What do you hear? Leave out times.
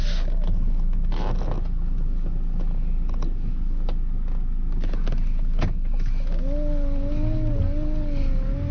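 A car engine running at low speed under load, a steady low drone with scattered knocks and clicks, while the car is manoeuvred on a steep slope.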